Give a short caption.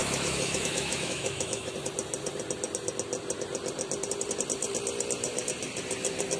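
Intercity coach engine running as the bus pulls away across a railway level crossing.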